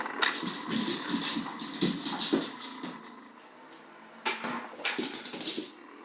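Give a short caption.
Three bursts of knocks and clatter from a small dog chasing mini tennis balls fired by an iFetch automatic ball launcher, with a faint high steady whine in the quieter gaps.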